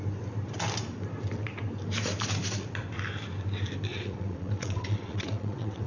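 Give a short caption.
A metal spoon and kitchen utensils clinking and scraping against a small metal frying pan on a stove, in scattered knocks and clinks over a steady low hum.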